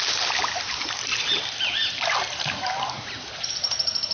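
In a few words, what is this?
water splash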